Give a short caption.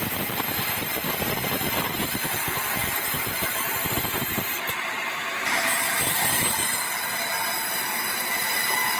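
Band sawmill's blade cutting lengthwise through a debarked meranti log: a steady high ringing whine over the rasp of the cut and the machine's running.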